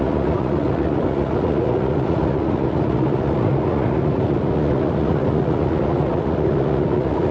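Tobu 6050 series electric train running at speed, heard inside the passenger cabin: a steady rumble of wheels on the rails with an even level throughout.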